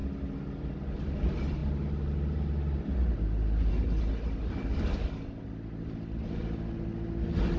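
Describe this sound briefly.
Alexander Dennis Enviro200 single-deck bus under way, heard from inside the saloon: diesel engine and Allison automatic gearbox whining, the pitch rising and falling as it moves through the gears, over a steady low rumble with a few knocks from the body.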